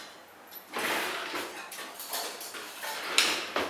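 Tableware being handled at a dining table during a meal: several short scrapes and a sharp click about three and a half seconds in.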